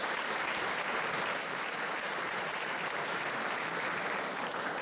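Audience applauding, a dense steady clapping that cuts off abruptly at the very end.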